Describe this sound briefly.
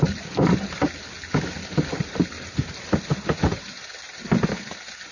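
Irregular dull thuds and knocks of hand digging with a hoe in earth, with a few sharp clicks among them.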